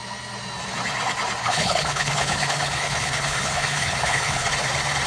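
Cordless drill with a 13/16-inch spade bit boring through the plastic wall of an ammo can. The motor runs steadily, and the sound grows louder and rougher about one and a half seconds in as the bit bites into the plastic.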